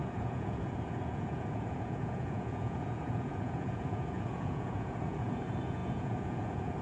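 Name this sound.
diesel locomotive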